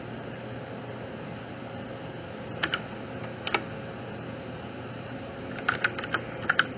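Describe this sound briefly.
Computer keyboard keystrokes.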